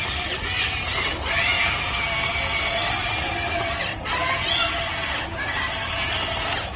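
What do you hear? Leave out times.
Electric motors and gear trains of a Huina RC excavator whining steadily as it drives its tracks and works its arm. The whine breaks off briefly several times.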